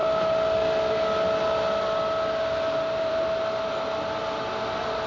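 Overhead shop crane's electric drive whining steadily as it carries a 16,000-pound machine block on chains and slings.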